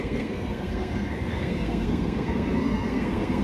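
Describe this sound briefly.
Freight cars of a mixed manifest train (tank cars, an autorack, boxcars) rolling past at a grade crossing: a steady, even rumble of steel wheels on the rails.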